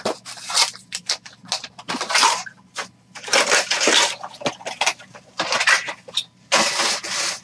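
Trading-card boxes being unwrapped and their foil packs handled: irregular crinkling and tearing of plastic wrap and foil, with a few light knocks of cardboard boxes.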